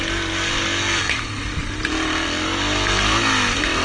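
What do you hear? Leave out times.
Small off-road vehicle engine under way, revving up and falling back again and again, with short irregular pops and clatter; the engine is misfiring.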